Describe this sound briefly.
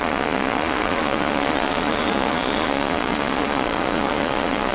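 Great Western Railway diesel multiple unit standing at the platform with its engine idling: a steady drone with a constant hum, and a few brief hisses now and then.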